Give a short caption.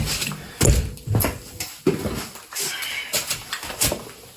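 Footsteps and handling noise indoors.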